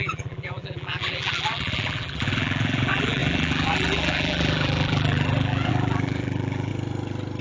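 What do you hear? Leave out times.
Motorbike engines passing close on a road, one after the other.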